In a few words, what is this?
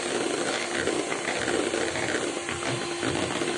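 hand mixer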